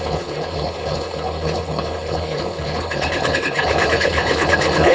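Aurora A-801 leather skiving machine running on its servo motor, the rotating knife giving a steady hum. About three seconds in, the sharpening stone is wound onto the knife and a grinding hiss joins, growing louder near the end as the knife is sharpened.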